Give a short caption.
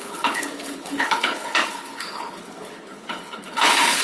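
A metal spatula scraping and tapping on a hot dosa tawa while an onion dosa fries with a light sizzle.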